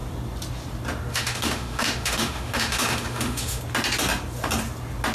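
Bare-eyed cockatoo knocking on the top of its cage: a run of sharp, irregular knocks, about three or four a second, starting about a second in.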